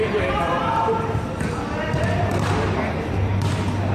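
A basketball bouncing on a hard court: a few sharp thuds about two seconds in and another near the end. People's voices talk over the first second or so.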